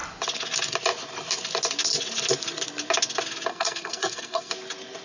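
Plastic guitar pick worked around the edge of a Huawei Y7 2019 smartphone's back cover, the cover's snap clips releasing in a string of sharp, irregular clicks.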